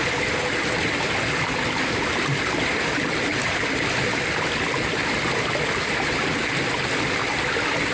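A small river running with a steady rush and trickle.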